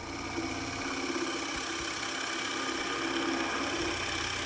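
Nova Voyager DVR drill press spindle starting on its own as the quill is lowered (self-start mode) and a Forstner bit boring a quarter-inch-deep hole into a softwood block, with a steady motor hum and whine. The sound cuts off near the end, when the quill is raised and the spindle stops.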